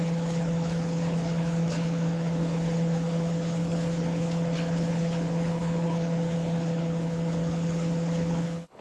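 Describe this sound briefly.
Engine of a cherry harvesting machine running with a steady drone.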